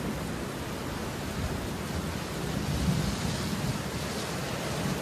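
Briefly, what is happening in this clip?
Steady heavy rain with rolling thunder.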